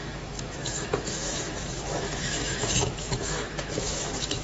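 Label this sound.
paper rubbing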